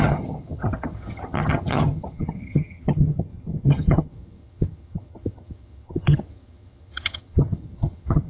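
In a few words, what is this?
pen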